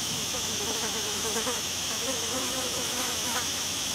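A fly buzzing faintly, its pitch wavering up and down as it moves about, with short breaks.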